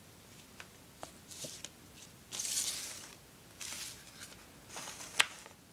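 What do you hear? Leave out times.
Metallic scrapbook paper rustling and crinkling in intermittent bursts as it is handled and wrapped around a cardboard toilet paper roll, with a few sharp clicks.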